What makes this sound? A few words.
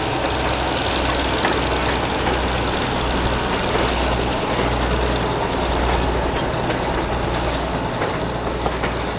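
train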